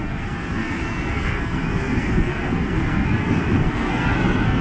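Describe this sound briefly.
Wind buffeting the microphone with a low rumble, over the hiss of ocean surf breaking on the shore.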